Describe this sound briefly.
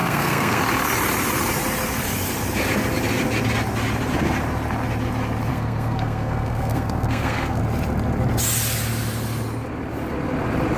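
Diesel intercity coach pulling up at the roadside and idling with a steady low hum.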